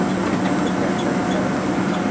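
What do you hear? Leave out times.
Steady cabin noise of a Boeing 777-200ER taxiing, heard from inside the cabin: engines at idle and air-conditioning hum, with a few faint held tones.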